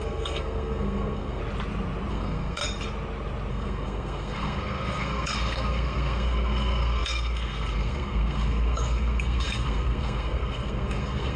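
Metal fork stirring shredded salad in a glass bowl: soft stirring with a handful of sharp clinks of the fork against the glass.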